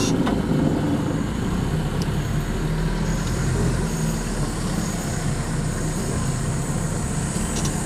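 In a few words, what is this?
truck engine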